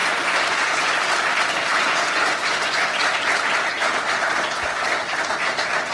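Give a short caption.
Audience applauding: many hands clapping together, slowly dying away.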